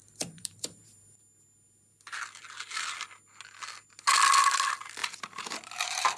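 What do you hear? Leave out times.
Glossy pink slime squeezed out of a plastic container and stretched by hand, giving scattered sticky crackles and small tearing pops.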